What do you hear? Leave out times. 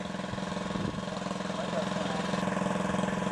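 A small engine running steadily at one constant speed, with faint voices over it.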